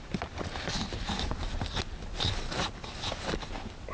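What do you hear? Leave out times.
Irregular light clicks and taps of hands working around the plastic floor trim and seat base beside a rear seat belt buckle.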